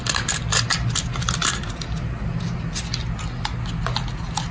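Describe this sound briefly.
Hard plastic clicks, taps and scrapes as a quartz clock movement is pushed out of its plastic housing and handled.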